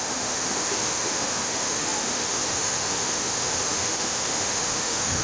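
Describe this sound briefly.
Fountain jets splashing down into their basin.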